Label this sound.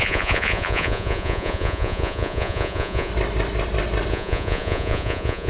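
typing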